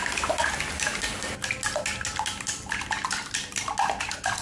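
Raw eggs being beaten in a glass bowl with a wooden utensil: a rapid, irregular clicking as the utensil strikes the glass, while the eggs are whisked until fully broken up.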